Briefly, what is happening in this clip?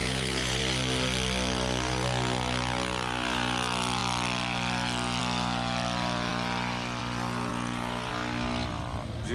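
Race car engines at a drag strip. A steady engine drone runs first.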